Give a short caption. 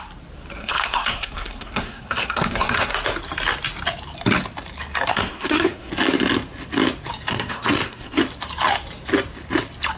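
Hard clear ice being bitten and chewed.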